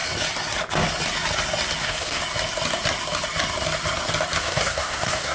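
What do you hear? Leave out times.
Spiral slicer cutting a red bell pepper into ribbons.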